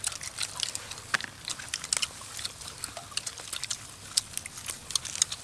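Irregular crisp crunches and clicks of people eating crispy fried chicken legs wrapped in fresh lettuce leaves.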